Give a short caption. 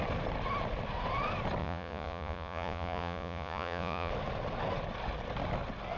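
A radio-controlled car's motor and drivetrain whining, rising in pitch again and again with repeated bursts of throttle, over rough noise from the tyres on pavement.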